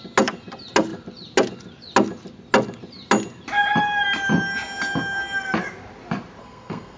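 A hand tool chopping into the wood of a dugout canoe hull, hollowing it out, in steady blows a little under two a second. About three and a half seconds in, a rooster crows in one long held call lasting about two seconds, while the chopping carries on more softly.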